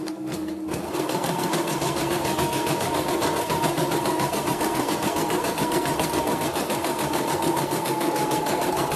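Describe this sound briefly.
CNY computerized embroidery machine stitching a test design after servicing, set to 450 stitches a minute.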